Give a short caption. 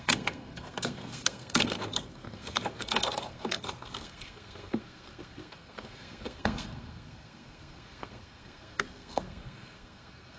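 Diagonal wire cutters snipping wires inside a karaoke machine's wooden speaker cabinet, with the knocks and rattles of the cabinet and circuit board being handled.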